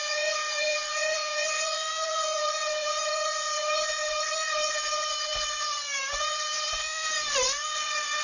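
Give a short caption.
Oscillating multi-tool running continuously as its blade plunge-cuts an opening in wood siding.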